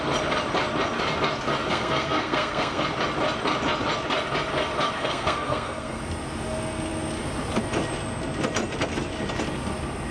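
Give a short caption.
Kobelco SK260-10 crawler excavator at work.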